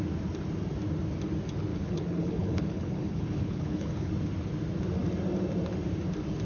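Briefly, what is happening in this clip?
Steady low machine hum.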